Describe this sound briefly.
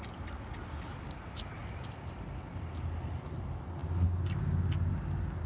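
Crickets chirping in a thin high trill that comes and goes, over a steady low rumble, with scattered short clicks and smacks of someone eating.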